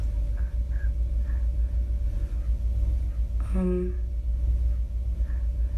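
Steady low rumble on a handheld phone recording in a dark room, with a faint steady hum above it and one short pitched sound about three and a half seconds in.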